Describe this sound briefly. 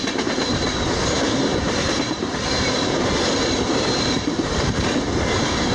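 Freight train tank cars rolling past close by: a steady loud rumble and rush of steel wheels on rail, with frequent small clicks and clatter from the wheels and couplers.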